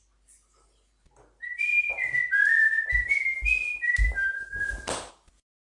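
A person whistling a short tune of about ten quick notes that step up and down in pitch, ending with a sharp click.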